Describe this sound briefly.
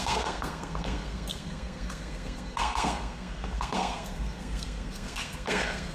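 A metal spoon clinking and scraping against a plastic food container while someone eats.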